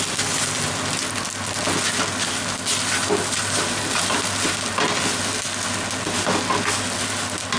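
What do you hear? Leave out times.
Fried rice sizzling in a frying pan while a spatula stirs and turns it, with frequent short scrapes and taps of the spatula against the pan over a steady sizzle.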